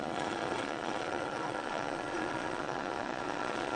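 JIB 250 16VL benchtop drill press running steadily, its motor and variable-pulley belt drive turning while the speed handle is turned to raise the spindle speed to about 2900 rpm.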